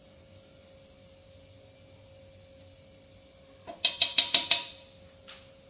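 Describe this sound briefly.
Small stainless steel cup clanking against a steel mixing bowl while spices are tipped in.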